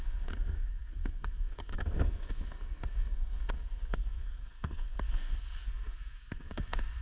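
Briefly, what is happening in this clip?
Wind rumbling on the microphone while riding down a ski slope, with frequent sharp clicks and scrapes of edges on snow.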